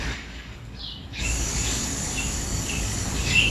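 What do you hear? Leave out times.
A woman breathes in.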